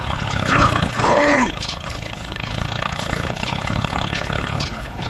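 Tractor engine idling with a steady low rumble. About a second in, a short voice-like cry rises and falls in pitch.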